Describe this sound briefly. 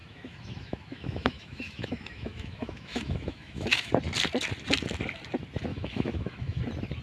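Footsteps crunching over dry leaves and grass, with short animal calls in between.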